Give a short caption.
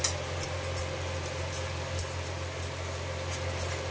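A metal spatula scraping and clicking against a kadhai while chopped onions are stirred, over a loud steady low hum.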